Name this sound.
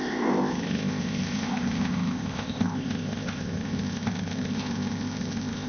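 engine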